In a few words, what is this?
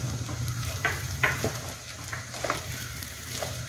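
stirring spatula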